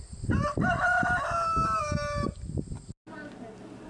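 A rooster crowing once, a single call of about two seconds that dips slightly in pitch at its end, with a few sharp taps alongside. About three seconds in the sound cuts off abruptly to a quiet indoor hum.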